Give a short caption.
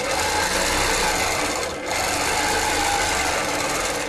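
Longarm quilting machine stitching, its motor and needle running steadily, with a few brief dips.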